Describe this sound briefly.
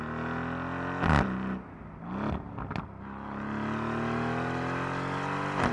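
Aston Martin Vantage Roadster's 4-litre twin-turbo V8 accelerating hard through the gears, its exhaust note climbing steadily.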